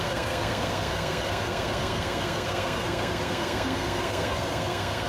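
Steady rushing noise of a gas hob burner heating a carbon-steel wok.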